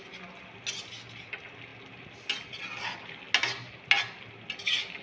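Metal spatula stirring and scraping potato and cauliflower sabzi in a metal kadhai, about five scraping strokes against the pan over a soft, steady sizzle of frying.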